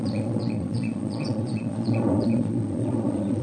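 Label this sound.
bird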